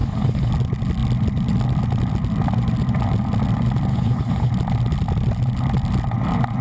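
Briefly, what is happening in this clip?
Loud, steady wind and road rumble on a GoPro's microphone while riding at racing speed in a bunch of road bicycles.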